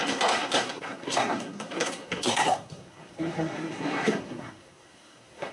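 Irregular short scrapes and knocks of a drinking glass being handled and tipped against a plastic mixing bowl, draining the last of the hemp oil, for about four and a half seconds.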